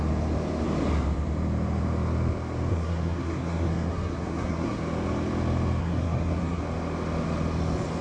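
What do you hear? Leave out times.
Small motorbike engine running while riding.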